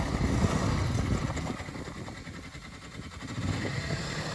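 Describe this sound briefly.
Snowmobile engine revving up and easing off over and over.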